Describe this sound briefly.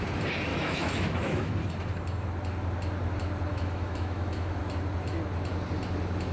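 Empty steel hopper cars of a slow freight train creak and screech as they come to a stop.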